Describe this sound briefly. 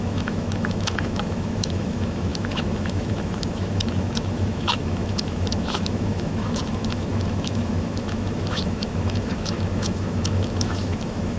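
A three-week-old kitten eating wet cat food from a bowl.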